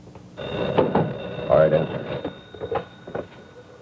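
A telephone bell ringing indoors, with a brief voice-like sound in among the ringing.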